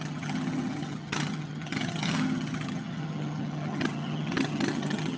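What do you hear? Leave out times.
A Ford hyrail pickup truck running on rail wheels along the track.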